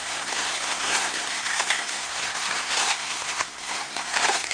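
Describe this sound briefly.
Plastic bubble wrap crinkling and rustling continuously as it is handled and squeezed in the hands.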